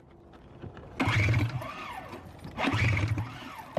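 The recoil pull-starter of a 1999 Ski-Doo MXZ 600 two-stroke is pulled twice, about a second and a half apart, cranking the engine over without it firing. This is a compression test on a sled that gets no spark.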